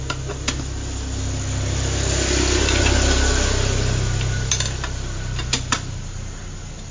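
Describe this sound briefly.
Scattered metal clicks and taps of a T-handle socket wrench working the valve cover bolts of a small four-stroke generator engine as they are tightened.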